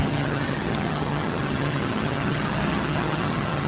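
Steady rushing background noise with a low rumble, of the kind passing road traffic makes, swelling slightly toward the end.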